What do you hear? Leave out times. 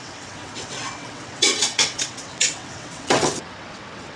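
Stainless steel kitchenware clinking and knocking: a steel pot and canister handled at a gas stove.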